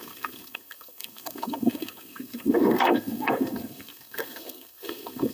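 Water splashing and lapping against a small outrigger boat's hull in irregular swells, with a few light knocks as a heavy longline is hauled aboard by hand.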